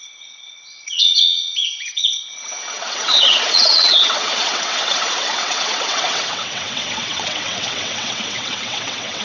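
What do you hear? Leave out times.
Birds chirping in short calls.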